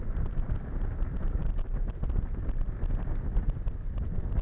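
Wind buffeting the microphone of a camera mounted on a velomobile riding along a road: a loud, rough, steady rumble with scattered faint clicks.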